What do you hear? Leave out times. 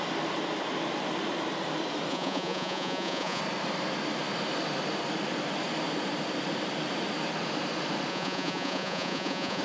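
Steady cockpit noise of a jet aircraft in flight: the rush of engine and airflow heard inside the canopy, with a faint high whine held throughout.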